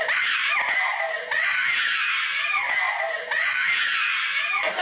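A person's high-pitched, drawn-out screams, about four wavering cries in a row with short breaks between them.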